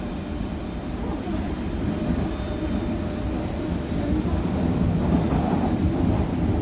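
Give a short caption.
London Underground S7 stock train running at speed, heard from inside the passenger car.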